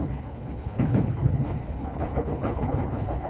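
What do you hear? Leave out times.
A passenger train running, heard from inside the car: steady low running noise with the wheels knocking over rail joints.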